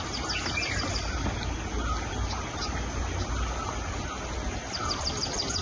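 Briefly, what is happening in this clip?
Small birds chirping, with two quick runs of rapid high chirps over a steady outdoor background.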